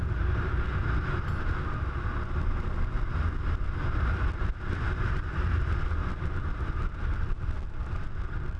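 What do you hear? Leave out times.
BMW R1200GS Adventure's boxer-twin engine running steadily as the bike rides along a gravel track, with wind rushing over the microphone.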